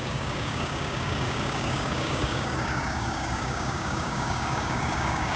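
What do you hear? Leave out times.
Semi truck pulling a stainless-steel tanker trailer passes close by.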